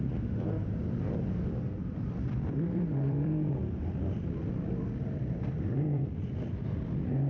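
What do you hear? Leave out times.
Drift car's engine running at low revs as it rolls along, heard close up from a camera on its bonnet, the pitch wavering with light throttle.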